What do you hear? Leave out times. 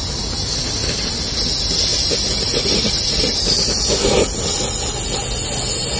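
Low-pressure compressed air (about 20 PSI) hissing through a blower nozzle into a car's fuel filter, blowing old gasoline out of the outlet in a fine spray.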